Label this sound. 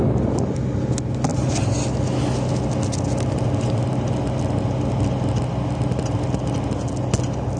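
truck engine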